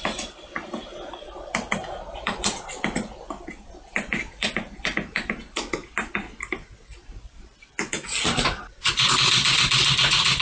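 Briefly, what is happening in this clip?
Tactile push-button switches on a hex matrix keypad clicking as keys are pressed one after another at an uneven pace, sometimes in quick runs.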